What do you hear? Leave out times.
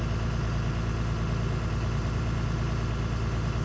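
Cat 315C L excavator's diesel engine running under hydraulic load as the boom and bucket move, with a few knocks.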